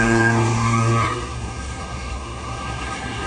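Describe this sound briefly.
Electric vacuum pump switching on and running with a steady hum, pulling a vacuum on a jar.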